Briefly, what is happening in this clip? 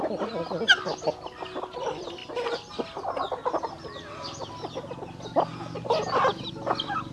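Chickens clucking and calling over one another.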